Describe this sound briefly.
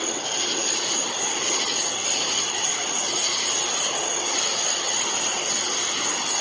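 A night insect chorus of crickets or katydids, a steady high-pitched trilling that never lets up, over an even rushing background noise.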